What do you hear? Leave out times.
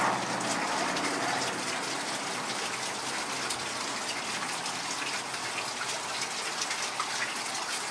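Turboprop transport plane flying past.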